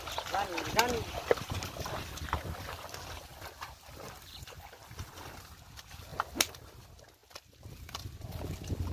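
Loaded wooden buffalo cart drawn by two water buffalo through a muddy field track, with a low rumble and sloshing of hooves and wheels in wet mud. A person's short calls come about half a second in, and a few sharp clicks sound later.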